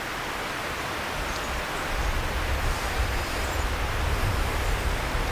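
Steady outdoor background noise with a low rumble, a few faint, short, high bird chirps scattered through it, and one soft knock near the start.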